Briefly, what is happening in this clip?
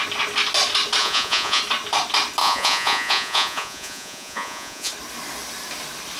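Screwdriver clicking and clinking against a porcelain toilet bowl.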